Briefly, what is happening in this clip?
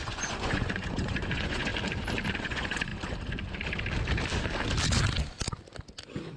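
Mountain bike ridden fast down a rough dirt trail.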